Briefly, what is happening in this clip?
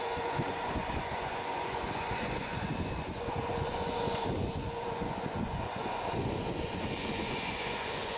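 Airbus A320's twin jet engines running.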